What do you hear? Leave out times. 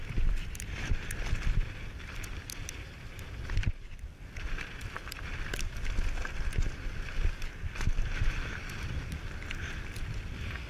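Mountain bike descending fast over a loose gravel and rock trail: tyres crunching over stones, frame and components rattling and knocking over bumps, with wind buffeting the microphone.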